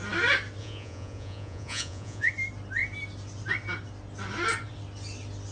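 Parrots squawking: a few harsh screeches, with short rising chirps in between.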